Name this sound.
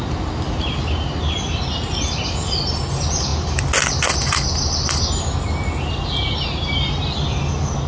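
ferro rod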